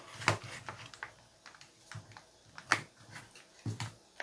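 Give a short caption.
Plastic spring clamps and a clamp holder being handled on a wooden workbench: a series of irregular knocks, clicks and clatter, some with dull thuds.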